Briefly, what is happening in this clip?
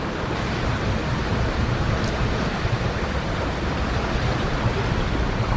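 Wind buffeting a GoPro Hero5's microphone in a steady low rumble, with river water washing underneath.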